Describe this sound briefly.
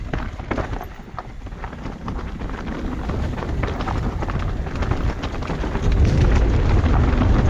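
Mountain bike being ridden on a dirt singletrack: tyres running over dirt and stones, with many small knocks and rattles from the bike.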